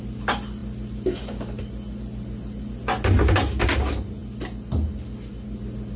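Dishes and utensils being handled in a stainless-steel kitchen sink: a few light clinks, then a loud burst of knocks and clanks about three seconds in and one more knock near the end. A low steady hum sits under it.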